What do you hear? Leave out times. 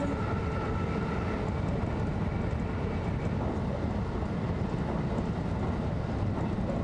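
JR electric train running steadily, heard from inside the driver's cab: an even rumble of wheels on rail.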